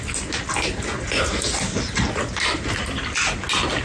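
Eating sounds from two people working through bone-in fried chicken: chewing, with short scattered clicks and crackles as the pieces are pulled apart by hand.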